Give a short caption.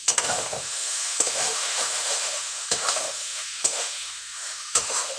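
Metal spatula stirring and scraping through fried prawns and water lily stems in a metal wok while the thick mustard-and-coconut paste sizzles.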